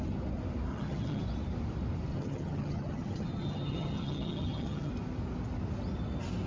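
Steady low outdoor background rumble, with faint high-pitched chirping three times.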